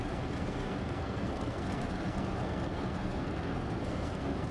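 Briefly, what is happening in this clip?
Airbus A350-900's Rolls-Royce Trent XWB engines at takeoff thrust during the takeoff roll, heard from inside the economy cabin: a loud, steady roar.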